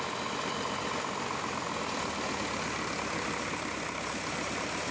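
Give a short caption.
Sawmill machinery running steadily, with an engine-like drone.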